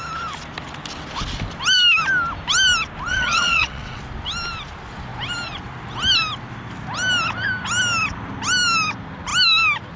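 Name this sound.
kitten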